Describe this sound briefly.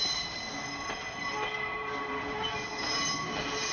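Wheels of new Chiba New Town Railway 9200-series passenger cars, towed unpowered by a diesel locomotive, rolling slowly past on the rails. A steady rumble runs throughout, with high steady squeals that come and go as the cars pass.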